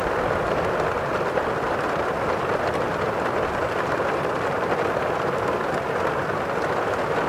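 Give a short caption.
Waterfall cascading over rocks.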